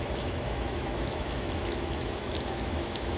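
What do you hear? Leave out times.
HO-scale model train, a diesel locomotive hauling a railway crane car, running past on the layout's track: a steady running noise with a string of small clicks from the wheels over the rail joints, growing busier as it passes closest.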